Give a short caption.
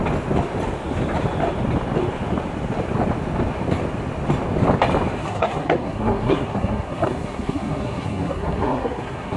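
Passenger train carriage wheels rumbling and clattering over rail joints and points, heard from the open window of the rear carriage.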